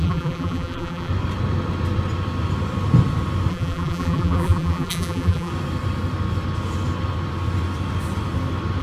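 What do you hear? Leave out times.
Model railroad grain hopper cars rolling steadily over a plate-girder bridge: a continuous low rumble of wheels on the track with a steady high whine above it and a few faint clicks.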